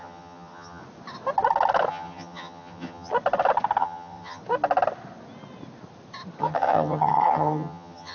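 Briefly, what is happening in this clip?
Sandhill cranes giving their rolling, rattling calls, one group answering another.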